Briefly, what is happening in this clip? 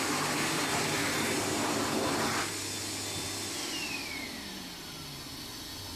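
Biodrier Biolite hand dryer blowing at full speed, a rush of air with a steady high whine.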